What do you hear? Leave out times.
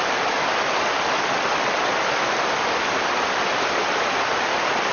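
Waterfall pouring down over rocks into a pool, with water rushing over the rocks below it: a steady, unbroken rush.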